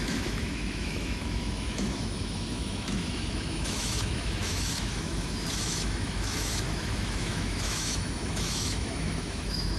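Flat-surface carton labeling machine running: a steady low hum from the conveyor, with six short hisses in three pairs in the middle.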